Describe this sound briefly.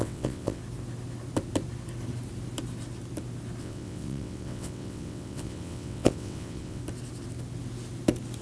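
A stylus tapping and scratching on a pen tablet while handwriting, heard as scattered sharp clicks, over a steady low hum.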